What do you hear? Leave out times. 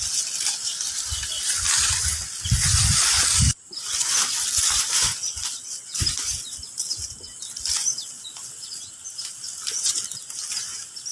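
Dry hill-rice stalks and leaves rustling and crackling in irregular bursts as the rice panicles are handled and harvested by hand.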